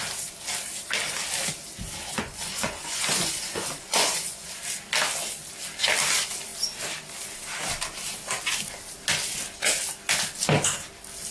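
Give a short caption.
Hands squeezing and kneading raw minced meat mixed with breadcrumbs in a plastic bowl: irregular soft squelches and small clicks.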